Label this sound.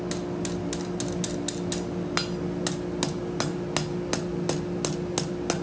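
hammer on anvil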